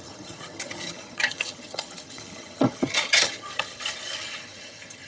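Card stock being handled and folded by hand: scattered paper rustles with a few sharp clicks and taps, the loudest about two and a half to three seconds in.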